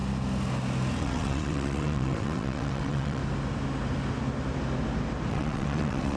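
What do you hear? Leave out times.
Hino 500 trucks' diesel engines labouring uphill. First one truck's engine runs hard close by with a deep steady tone.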